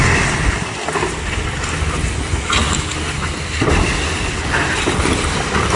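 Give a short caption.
A steel-framed chicken tractor on skids being dragged over dry dirt behind a pickup truck: a steady scraping hiss with a low rumble underneath, and the metal frame rattling and knocking now and then.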